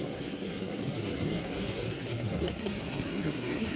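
Model railway Warship diesel locomotive and its train of box van wagons running past on the track: a steady rumble and rattle of small wheels on rail, growing a little louder toward the end as the wagons pass close.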